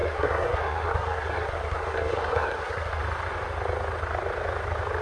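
Eurocopter EC135 twin-turbine helicopter in a low hover over the ground: steady turbine and rotor noise with a pulsing low rotor rumble underneath.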